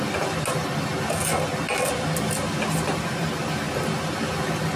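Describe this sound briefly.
Metal spoon stirring and scraping thick syrupy vermicelli in a steel pot, with a few sharp clinks against the pot. A steady low hum sits underneath.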